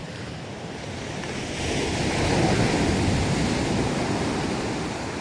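Surf breaking on the shore: the wash of the sea swells into one big wave about one and a half seconds in, then dies away near the end.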